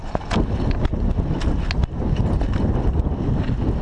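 Raleigh Ascent mountain bike rattling over a rough dirt trail: tyres rumbling on the ground with loose knocks and clicks from the bike, several sharp ones in the first second, over wind noise on a chest-mounted camera's microphone.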